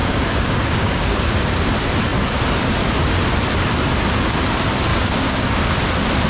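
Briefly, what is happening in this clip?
Waterfall and cascading stream in a rock gorge, rushing steadily without a break.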